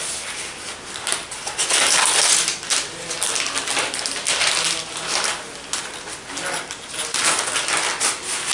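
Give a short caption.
Baking paper rustling and crinkling in irregular bursts as hands pull it over and press it around a cream-filled sponge cake roll.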